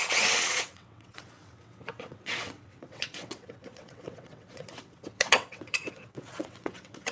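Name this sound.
impact wrench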